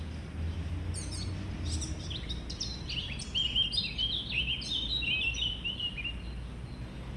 Ogród Saski, Warszawa, Polska - A grove in the Saxon Garden
A groven in the Saxon Garden in Warsaw - chirping birds - starlings - crows - distant cars and trams - distant people talking
Recording made with Zoom H3-VR, converted to binaural sound